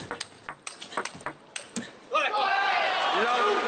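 Table tennis rally: the ball clicking sharply off bats and table in quick succession, about three to four hits a second. About two and a half seconds in the point ends and the crowd breaks into loud cheering and shouting.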